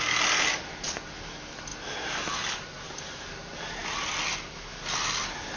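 A person's breathing close to the microphone while walking: four short rushes of breath, one every second or two.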